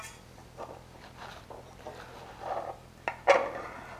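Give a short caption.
A metal serving utensil cutting into baked oatmeal and scraping and clinking against the baking pan, in a few short scrapes and knocks.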